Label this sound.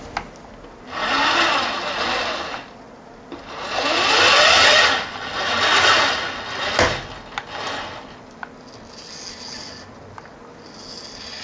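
robot arm motor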